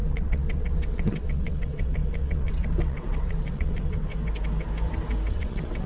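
An engine idling, heard from inside a vehicle cab: a steady low rumble with a rapid, even ticking of about six ticks a second over it.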